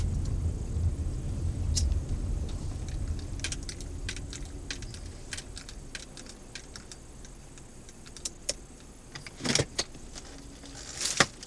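Low rumble of a car moving slowly, fading as it comes to a stop. This is followed by scattered clicks and a few short rattling bursts from handling inside the cabin, the loudest near the end.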